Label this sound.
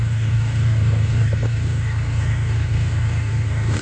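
motorcycle engine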